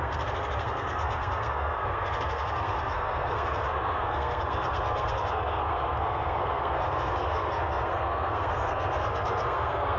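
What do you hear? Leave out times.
Jet aircraft engines heard from the ground, a steady rushing noise that grows slowly louder as the aircraft approaches. Faint, short high chirps come and go over it.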